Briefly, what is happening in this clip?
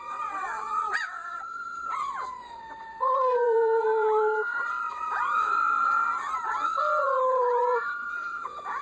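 A litter of three-week-old Corgi puppies howling together in chorus. Several high voices overlap and waver in pitch.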